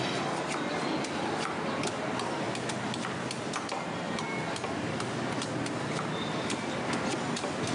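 Irregular sharp knocks and taps of knives and a cleaver chopping and shaving the husks off coconuts on wooden chopping blocks, over a steady background of traffic noise.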